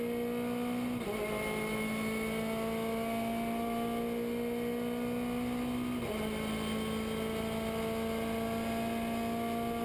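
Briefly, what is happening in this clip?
Renault Clio Cup race car's four-cylinder engine under hard acceleration, heard from inside the cockpit: the revs climb steadily through each gear and drop sharply at every upshift, several times over.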